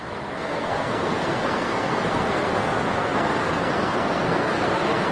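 Creek water rushing, a steady, even noise of the current and nearby white water.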